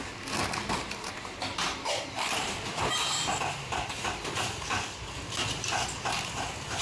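Irregular clinks and clatters of small stainless steel rice cups and metal tongs knocking against a metal steamer tray and serving trays.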